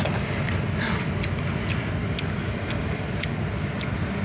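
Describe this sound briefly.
Large cargo ship's engine running as it passes close by, a steady low drone with a constant hum, mixed with wind on the microphone.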